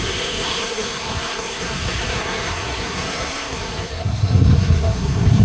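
EXO Cinemaster 2 quadcopter drone in flight, its motors and propellers giving a steady buzzing whine that rises in pitch about three seconds in and dips just after. Gusts of wind rumble on the microphone over the last second and a half.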